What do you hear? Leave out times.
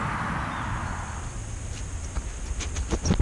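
Birds calling over a steady wash of background noise.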